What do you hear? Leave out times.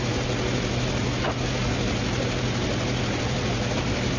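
A steady low mechanical drone with a constant hum, like a running motor or engine, unchanging throughout.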